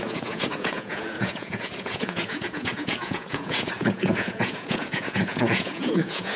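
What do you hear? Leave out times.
A dog panting rapidly and hard close to the microphone while playing excitedly.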